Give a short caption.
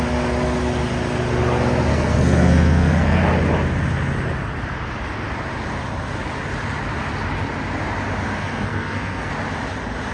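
A small aerobatic propeller plane's engine drones, its pitch and loudness swelling and fading as it manoeuvres.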